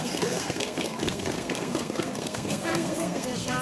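Indistinct voices chattering quietly, with scattered clicks and rustling throughout.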